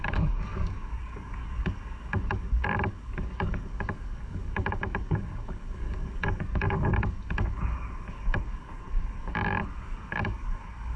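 Small waves lapping and sloshing irregularly against concrete tetrapods at the water's edge, in many short, uneven splashes over a low rumble.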